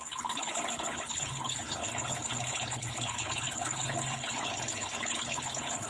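Water running steadily in a home mud-crab rearing box, with a low hum underneath.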